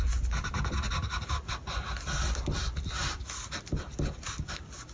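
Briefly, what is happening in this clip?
Gray colored pencil scratching faintly across drawing paper in many short, quick strokes.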